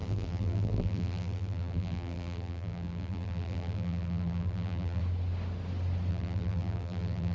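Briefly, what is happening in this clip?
Small boat's motor running steadily underway, a continuous low drone, over the rush of water along the hull and wind on the microphone.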